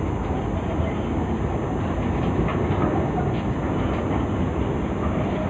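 Container wagons of a freight train rolling past, a steady low rumble of wheels on rails with a few faint clicks.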